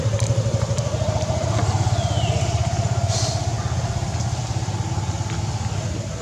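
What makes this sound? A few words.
engine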